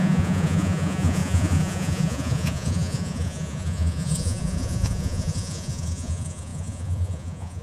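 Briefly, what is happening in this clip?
Classic British sports cars, a Triumph TR6, an Austin-Healey and a vintage Bentley-badged roadster, pass slowly one after another with their engines running.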